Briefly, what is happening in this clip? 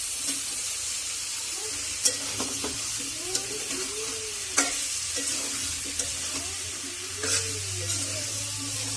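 Pigeon meat and potato pieces sizzling in a hot metal wok, with a spatula scraping and knocking against the pan as they are stirred.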